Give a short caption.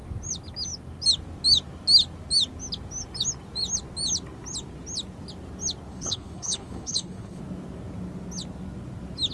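Newly hatched chicks peeping: a stream of short, high, downward-sliding peeps from several chicks at once.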